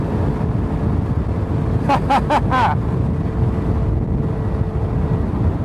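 Honda Ruckus scooter's 49cc four-stroke single running at a steady cruise while riding, with wind rumble on the microphone, and a faint steady tone that stops about five seconds in. A few short vocal sounds from the rider come about two seconds in.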